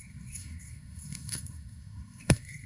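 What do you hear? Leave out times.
Forest ambience.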